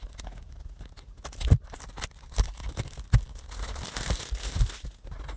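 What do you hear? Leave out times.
Plastic shrink wrap being torn off a cardboard booster box and crinkled, with rustles and clicks as the box lid is opened and the foil booster packs inside are handled.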